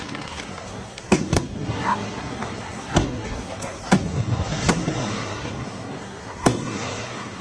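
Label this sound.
fireworks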